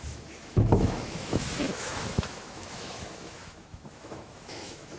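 A pair of leather dress shoes set down on a wooden workbench. There is a thump about half a second in, then a few light knocks and handling rustles.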